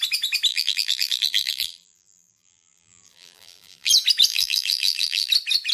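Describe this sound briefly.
Lovebird 'ngekek' chattering.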